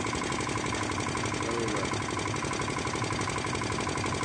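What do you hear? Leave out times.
An engine running steadily with a fast, even beat.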